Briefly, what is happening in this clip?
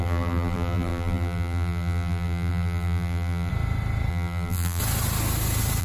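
R68 subway train standing at the platform: a steady low rumble and hum from its equipment.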